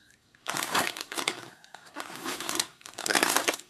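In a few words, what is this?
plastic wrapper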